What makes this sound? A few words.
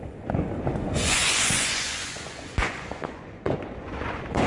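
fireworks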